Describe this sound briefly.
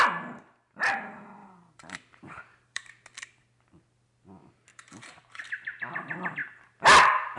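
Small dog barking in rapid, excited bursts, some with a growl, frustrated at a fake bird toy it keeps attacking.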